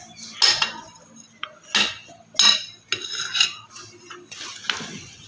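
Metal tools and small metal pump parts clinking and tapping against each other, with about four sharper clinks among lighter rattling, as a diesel fuel injection pump is taken apart by hand.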